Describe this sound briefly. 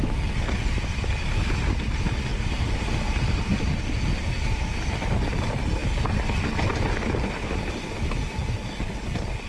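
Mountain bike rolling over rough trail: tyres on dirt and rock and the bike rattling, with wind rumble on the microphone.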